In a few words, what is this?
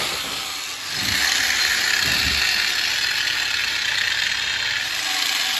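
angle grinder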